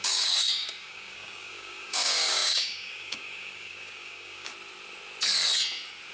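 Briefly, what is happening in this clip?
Small bench circular saw running.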